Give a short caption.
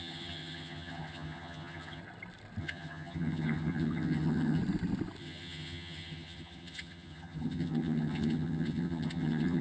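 Scuba regulator breathing heard underwater.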